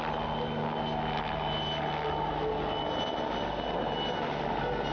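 PZL W-3 Sokol helicopter in flight, its twin turboshaft engines and rotors running steadily.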